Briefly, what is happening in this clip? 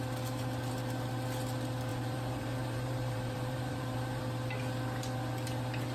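Stir-fry in a hot nonstick wok: a steady sizzle and hiss under a constant low hum.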